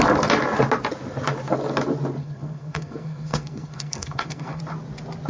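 Handling noise from a battery charger's leads: scattered clicks and knocks as the SAE two-pin plug of the ring-terminal lead is unplugged and the cables are moved about on a wooden table, over a steady low hum. The sharpest clicks come just after the start and near the middle.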